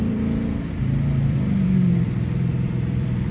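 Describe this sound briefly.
Dodge Challenger R/T's HEMI V8, heard from inside the cabin, pulling away from a stop. Its pitch rises and drops back at each gear change.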